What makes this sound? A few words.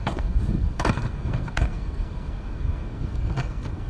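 skateboard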